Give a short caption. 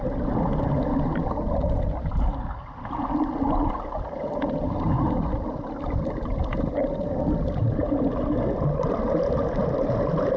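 Muffled churning and gurgling of shallow seawater heard underwater, stirred by snorkelers swimming and kicking their fins close by.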